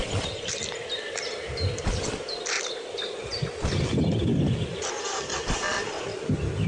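Birds chirping in short calls over a steady low hum, with bouts of low rumbling on the microphone, the strongest about four seconds in.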